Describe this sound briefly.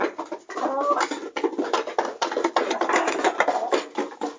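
A rooster tidbitting.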